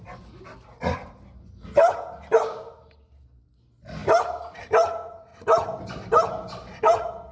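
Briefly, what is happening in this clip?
Young pit bull-type dog barking: a few scattered barks, a short pause.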